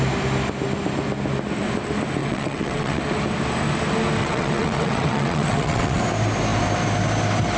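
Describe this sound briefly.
Northern class 195 diesel multiple unit moving along the platform, its underfloor diesel engines running.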